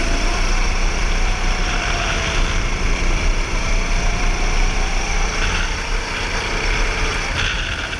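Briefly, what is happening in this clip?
Go-kart engine running hard on track, its note rising and falling with the throttle.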